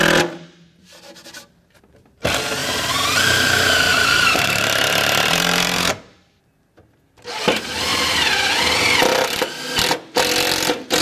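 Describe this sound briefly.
A power drill driving self-drilling fibre cement screws straight through fibre cement sheet into steel and timber studs, the screw drilling and countersinking itself without a pilot hole.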